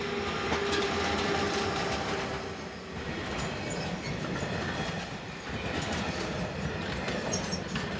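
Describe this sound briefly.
Electric freight train approaching and passing.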